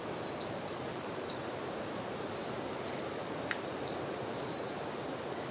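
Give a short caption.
Bell frog (Diasporus) calling.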